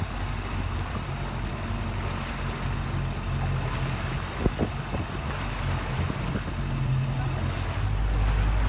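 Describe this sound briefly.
Boat under way: its engine runs steadily beneath the rush of water and wind buffeting the microphone.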